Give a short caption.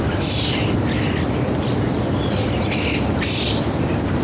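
Outdoor ambience.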